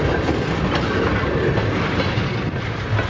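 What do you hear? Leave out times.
Freight train of tank cars rolling past, a steady rumble of steel wheels on rail with clickety-clack over the rail joints.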